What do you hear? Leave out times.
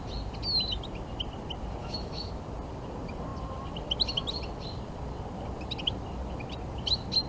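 European goldfinches calling.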